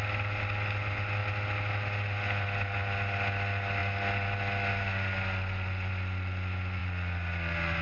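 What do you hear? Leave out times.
Rotax 503 DCSI two-stroke twin and three-blade propeller of a Hy-Tek Hurricane 103 ultralight, heard from the open cockpit.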